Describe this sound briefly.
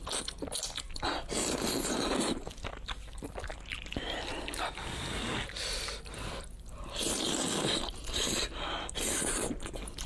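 A person slurping and chewing thick instant black-bean-sauce (jjajang) noodles close to the microphone.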